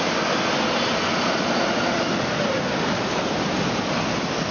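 Street traffic as red double-decker buses drive past: a steady dense noise of bus engines and tyres on the road.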